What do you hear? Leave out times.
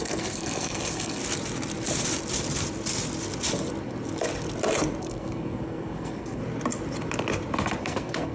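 Aluminium foil and plastic takeout containers being handled and unwrapped: irregular crinkling and rustling with scattered light clicks, in a few louder clusters.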